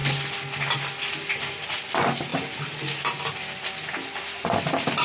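Water splashing and draining as peeled carrots are rinsed in a stainless-steel colander, with a few knocks of carrots against the metal, the loudest about two seconds in.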